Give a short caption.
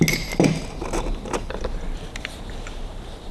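Metal parts of a Harley WLA seat post assembly handled and fitted together by hand, with the locking collar going on: small clicks.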